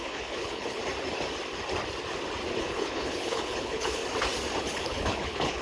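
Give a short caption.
Indian Railways train running along the track, its wheels clattering over the rail joints.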